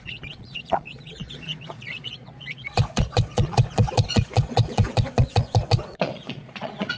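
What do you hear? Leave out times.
Chickens clucking.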